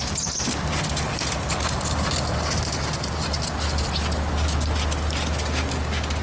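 Hoofbeats of a ridden horse: a continuing run of irregular hoof strikes, over a low steady rumble.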